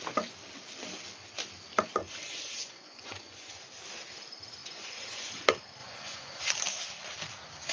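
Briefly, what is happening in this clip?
Freshly cut ramie stalks and leaves rustling as gloved hands gather and handle them, with a few sharp clicks.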